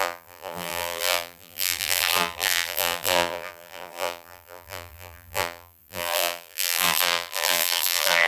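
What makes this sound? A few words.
plastic packaging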